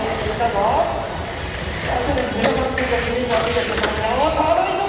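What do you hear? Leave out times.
Speech that runs almost without pause over the steady noise of a busy hall, with a few sharp clicks.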